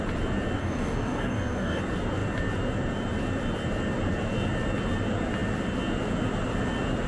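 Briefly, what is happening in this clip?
Steady hum and hiss of a stationary Nagano Electric Railway 8500-series electric train, its onboard equipment running as it waits at an underground platform.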